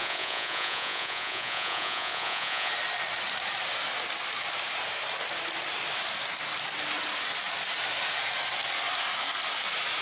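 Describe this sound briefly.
Model electric trains running on track: the steady whine of their small motors and gears over a fast clicking of wheels on the rails.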